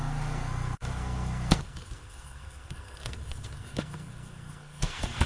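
Computer keyboard keys clicking as text is typed, a few separate presses and then a quick run near the end, over a steady low rumble.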